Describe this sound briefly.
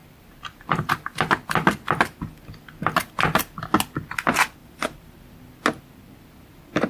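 Silicone spatula stirring thick, wet slime in a plastic tub, giving irregular sticky clicks and pops in quick runs with short pauses.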